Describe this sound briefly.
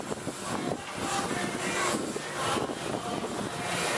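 Steady roar of a glassblowing studio's gas-fired furnace and glory-hole burners with their blowers, a continuous rumbling hiss with a faint hum.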